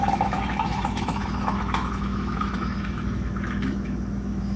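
Liquid poured from a stainless steel carafe into an insulated travel tumbler. The pitch of the filling rises as the tumbler fills, and the pour tapers off about three seconds in.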